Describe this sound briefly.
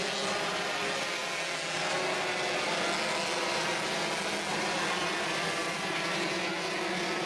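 Several 125cc winged micro sprint cars racing, their engines a continuous loud drone whose pitch rises and falls as the cars come past.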